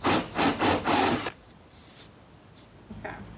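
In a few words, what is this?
hole saw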